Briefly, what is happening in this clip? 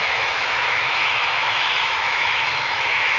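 Eurofighter Typhoon jet fighters taxiing, their twin EJ200 turbofans running with a loud, steady, high-pitched whine over a jet rumble.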